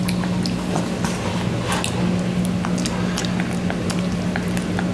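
Capuchin monkey chewing and smacking on a mouthful of oatmeal, small wet clicks scattered irregularly, over a steady low hum. A brief squeak near the end.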